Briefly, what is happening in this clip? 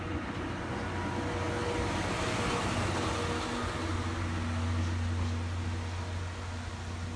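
Passenger coaches of a steam-hauled train rolling past a station platform as the train pulls out: a steady low hum and rumble.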